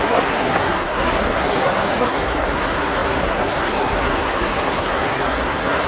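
Shallow, rocky river flowing over stones: a steady rush of running water.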